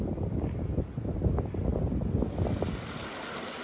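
Wind buffeting the microphone in low, uneven gusts. About two and a half seconds in it gives way to the steady rush of a small creek running over rocks.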